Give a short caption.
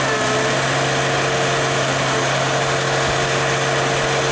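Heavy scrapyard machinery running steadily: an even engine drone with a held hum and no load changes.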